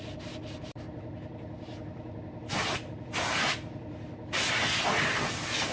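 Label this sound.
air blow gun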